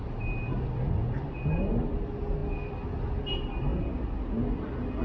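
Motor vehicle engines running in street traffic, with an engine rising in pitch several times as it accelerates.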